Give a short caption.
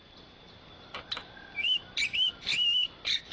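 Javan myna (jalak kebo) singing in a loud, fast, chattering stream of sharp clicks and warbled whistles.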